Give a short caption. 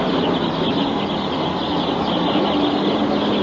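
A car engine running and growing louder.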